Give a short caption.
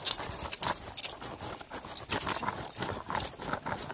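Small plastic toy lizard on a string run along a hard floor, making rapid, irregular light clicks and taps.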